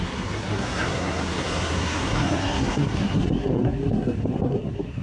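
Double-decker bus driving past close by and pulling away, its engine and road noise running steadily, with gusts of wind buffeting the microphone in the middle. Near the end the sound changes abruptly to a steadier low engine hum.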